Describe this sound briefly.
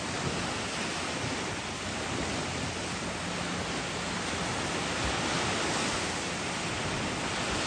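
Small bay waves breaking and washing up on a sandy beach.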